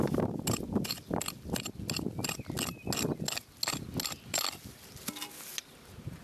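Dry grass and straw crackling and snapping as the ground is swept through: a rapid, irregular run of sharp clicks.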